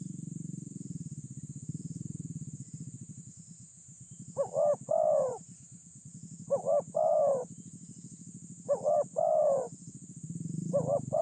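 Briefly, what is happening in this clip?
Spotted dove cooing.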